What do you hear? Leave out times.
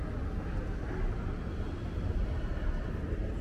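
Shopping-mall interior ambience: a steady low rumble with faint, indistinct voices in a large hall.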